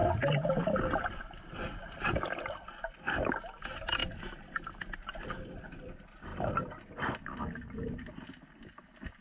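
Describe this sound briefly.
Underwater water noise picked up by a GoPro below the surface.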